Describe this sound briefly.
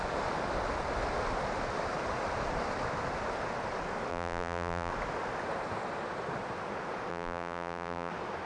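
River water rushing over a shallow, stony stretch: a steady, even rush, with low wind rumble on the microphone now and then.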